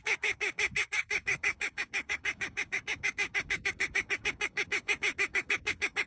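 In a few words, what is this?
duck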